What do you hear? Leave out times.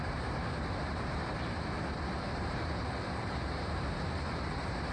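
Steady rushing of a wide waterfall pouring over a broad rock ledge into the river below, an even, unbroken noise with most of its weight in the low end.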